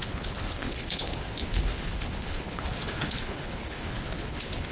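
Typing on a computer keyboard: quick, irregular key clicks, thinning out to a few strokes in the last couple of seconds.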